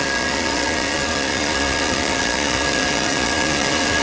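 Daikin AGZ air-cooled chiller running with one single-speed compressor on and its condenser fans turning: a steady mechanical hum with a steady low tone and a fainter higher whine.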